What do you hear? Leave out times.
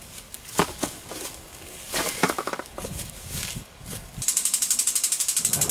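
Rustling and sharp knocks of someone handling a wire-mesh fence on dry grass.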